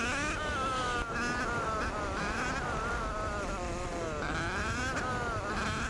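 Motorcycle engine riding off-road, its pitch rising and falling over and over as the throttle is opened and closed, with a steady low rumble underneath.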